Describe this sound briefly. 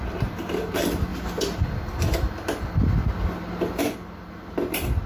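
Scattered clicks, taps and scrapes of plastic and metal parts being handled as the heating lamp is unclipped from a countertop oven's lid.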